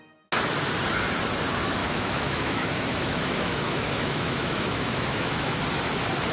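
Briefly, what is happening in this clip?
Loud, steady rush of swirling water, as in a walk-through water vortex tunnel.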